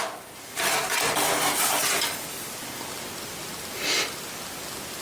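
Plastic model-kit runners rustling and clattering as they are handled, with a sharp burst at the start, a busier stretch of handling about one to two seconds in, and a short rustle near four seconds.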